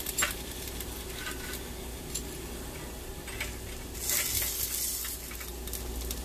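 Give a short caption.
Food sizzling while it cooks, with two louder surges of sizzle.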